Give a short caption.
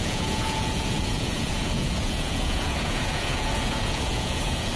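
Touchless automatic car wash running: water jets and a falling water curtain spraying onto a car's body and windows in a steady, even hiss.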